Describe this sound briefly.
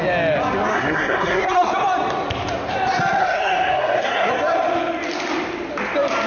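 Players' voices and shouts echoing in a gymnasium, with the thuds of a volleyball being hit and bouncing during a rally.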